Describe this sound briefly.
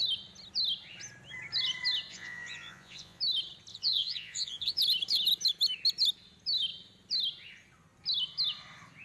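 Lombok yellow white-eye (kecial kuning) calling in rapid bursts of short, high, falling 'ciak ciak' chirps, cluster after cluster with brief gaps between. It is a lure recording meant to set caged white-eyes singing.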